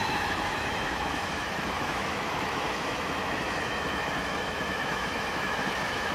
景美村, Sioulin Township - Traveling by train
Traveling by train, Birdsong sound, The weather is very hot, Small village, Traffic Sound
Zoom H2n MS+XY